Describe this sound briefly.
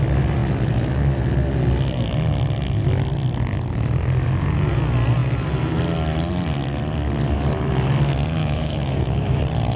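Several motocross dirt bikes racing past, their engines revving up and falling off again and again as riders accelerate, shift and back off over the track.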